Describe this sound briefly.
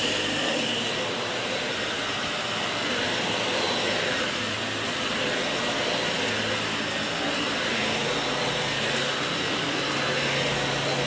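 Dyson upright vacuum cleaner running as it is pushed back and forth over carpet: a steady motor whine and airflow rush, with the low hum shifting slightly in pitch from stroke to stroke.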